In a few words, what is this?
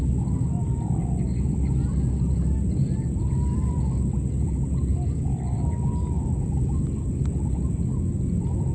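baby monkey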